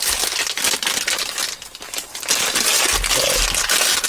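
Clear plastic packaging bag crinkling as it is handled, with a sharper crackle near the end.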